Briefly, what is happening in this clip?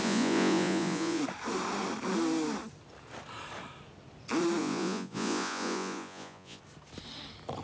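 A man blowing and spluttering through pursed lips, in about five bursts with wavering pitch.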